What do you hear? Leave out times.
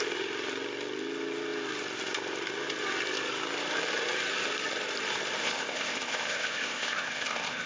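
ATV engine running at steady, high revs.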